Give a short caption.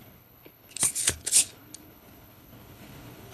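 Spring-loaded desoldering pump being cocked and fired against a circuit board's solder joints.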